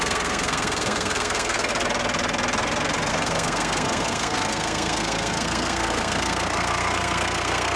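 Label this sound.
tractor engine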